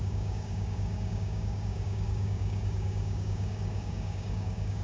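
1985 Ford Mustang's 5.0-litre V8 running at a fast idle of about 1,500 rpm after a cold start, a steady low rumble heard from inside the cabin.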